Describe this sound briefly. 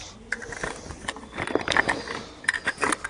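A bag and clothing being rummaged and rearranged close to the microphone: irregular rustling of fabric with quick clicks and knocks.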